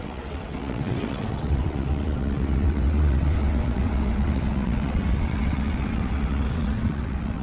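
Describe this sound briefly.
Steady city road traffic, with cars, motorbikes and buses passing.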